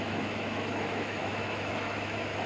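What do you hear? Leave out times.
Pressure washer running steadily, its water jet spraying onto a motorcycle, with a constant motor hum under the hiss of the spray.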